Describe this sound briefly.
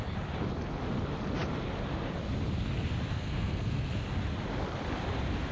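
Wind buffeting the camera's microphone during a steady ski descent, a continuous low rush, with the skis hissing and scraping over groomed and chopped-up snow.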